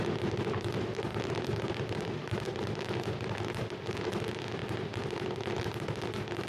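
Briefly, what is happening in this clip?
Finale barrage of aerial fireworks: a dense, continuous run of bangs and crackles from many shells bursting together.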